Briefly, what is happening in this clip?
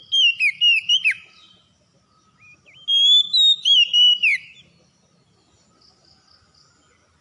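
Oriental magpie-robin singing.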